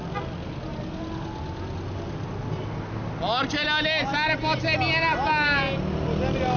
Tehran Province, Tehran, District, N Kargar, No., Iran - Taxi drivers asking for passengers